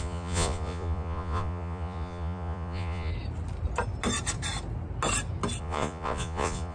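Aluminium foil being peeled off a baked sweet potato and crumpled: a run of sharp, irregular crinkles starting about halfway through, with light knife and cutting-board clatter.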